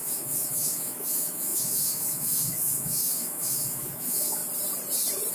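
Chalkboard duster wiping a chalkboard clean: repeated swishing strokes, about two a second.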